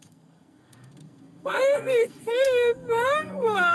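A woman whimpering in a run of high-pitched, wavering, drawn-out whining cries, starting about one and a half seconds in, just after having her wisdom teeth pulled.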